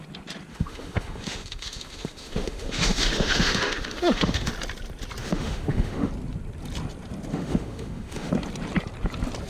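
Shallow water splashing and sloshing as hands work at the edge of a rocky shore, with a louder splash about two and a half seconds in and scattered clicks of stones and gear.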